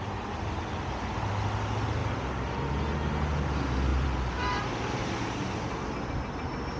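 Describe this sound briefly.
Road traffic passing on a multi-lane street: car and van engines with tyre noise.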